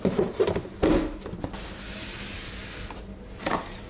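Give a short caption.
Plastic bags crinkling and rustling in irregular bursts as they are handled and packed, with a few light knocks.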